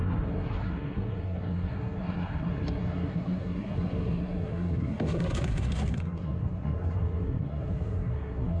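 Tram running along its track: a steady low rumble and hum. About four and a half seconds in, a sudden louder burst of noise lasts under a second.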